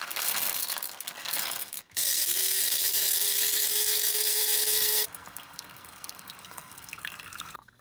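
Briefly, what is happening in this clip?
Coffee-making sounds at a kitchen counter, with water and liquid being poured.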